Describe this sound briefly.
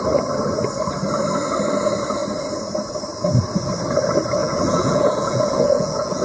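Underwater bubbling and rushing from a scuba diver's exhaled bubbles and regulator, heard through the water as a continuous noise that swells and eases in surges.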